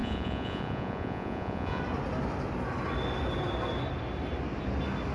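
Steady road-traffic noise with a few short, higher tones over it, like vehicle horns.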